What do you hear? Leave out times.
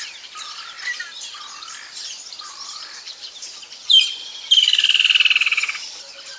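Bushveld ambience.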